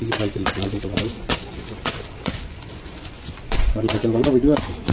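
Dao (machete) blade chopping into a coconut's fibrous husk: a run of sharp chops, about three a second. They pause for about a second midway, then a few more strikes follow.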